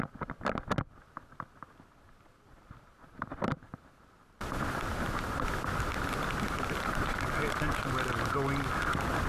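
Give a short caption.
Muffled road and rain noise heard through a camera's waterproof case on a moving bicycle: a steady hiss scattered with many sharp ticks and taps.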